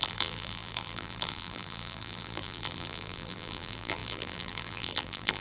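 Small metal tongs clicking and ticking irregularly against the wire grill rack and the hot dogs as they are turned on a portable charcoal grill.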